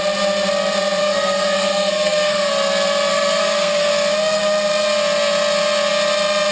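Homebuilt drone's electric motors and propellers whining steadily in flight, heard close up from the camera mounted on the drone itself. The pitch wavers a little now and then.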